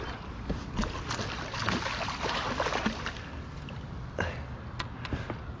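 Irregular splashing and sloshing of water as a hooked flathead thrashes at the surface beside a kayak, with a landing net pushed into the water under it. A few sharper splashes come about four seconds in.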